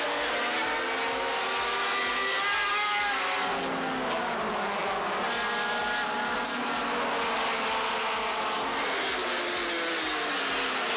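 Racing engines at high revs, several at once, very loud. Their pitch climbs and drops as the vehicles shift gear and pass by at speed.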